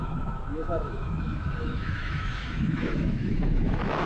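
Wind rushing over the action camera's microphone in paraglider flight, a steady low rumble with hiss that grows in the second half. A faint voice comes through briefly about a second in.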